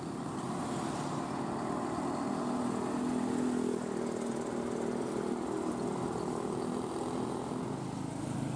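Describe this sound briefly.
Heavy diesel trucks passing close by one after another, engines running, with road traffic behind.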